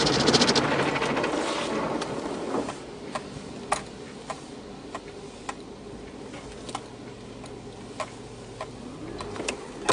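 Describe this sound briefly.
Automatic car wash running over the car, heard from inside the cabin.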